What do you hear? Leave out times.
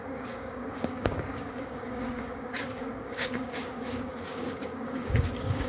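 Many bees buzzing in a faint, steady hum as they forage on flowering coffee blossoms, with scattered brief clicks.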